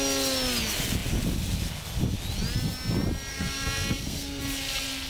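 RC foam model plane's motor and propeller whining as it flies by low; the pitch drops in the first second, climbs again about halfway through and then holds steady. Gusty wind buffets the microphone throughout.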